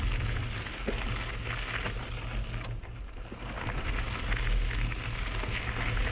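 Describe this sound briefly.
Knobby mountain bike tyres crunching over a gravel trail while riding, under heavy wind rumble on the microphone.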